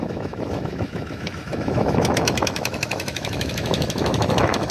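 Rapid, even mechanical knocking, about ten knocks a second, coming in about two seconds in over the rush of wind and water: the fishing boat's engine running.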